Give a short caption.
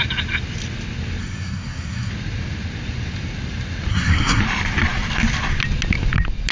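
Motorcycles idling in a steady low rumble.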